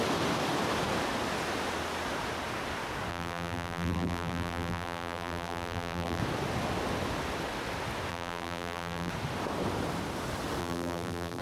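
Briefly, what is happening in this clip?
Sea surf on a sandy beach: waves breaking and washing up the shore.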